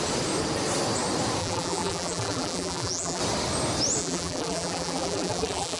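Outdoor ambience: a steady low hiss, with two short, high rising chirps about a second apart near the middle and a brief rustling rush near the end.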